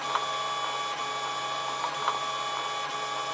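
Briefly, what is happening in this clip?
Protomaker Sprint FDM 3D printer running a print: its stepper motors whine in several steady tones.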